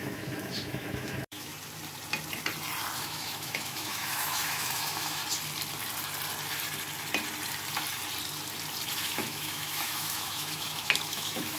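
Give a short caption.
Chicken and potato curry frying and sizzling in a pan while it is stirred, with a few sharp clinks of the spoon against the pan.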